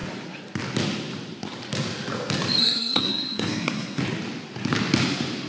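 Basketball being dribbled on a hardwood gym floor, irregular bounces roughly one a second. A brief high squeak sounds near the middle.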